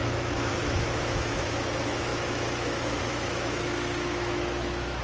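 Peugeot 208's 1.2 three-cylinder petrol engine idling steadily, with the electric radiator fan running at the same time, forced on because the engine management has dropped into default mode.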